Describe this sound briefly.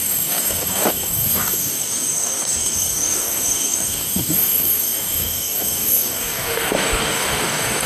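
Rainforest ambience: a steady high insect drone, with scattered rustles and footfalls on dry leaf litter.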